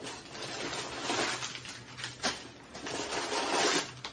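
Packing paper rustling and crinkling as it is pulled out of a new backpack, in irregular bursts with one sharp click about two and a half seconds in.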